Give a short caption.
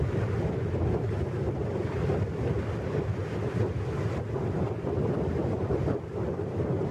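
A small boat under way: a steady motor drone with water rushing past the hull and wind buffeting the microphone, unchanging throughout.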